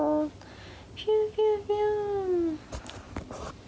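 A young woman humming a short wordless tune: a held note, then three short notes and a long note that slides downward.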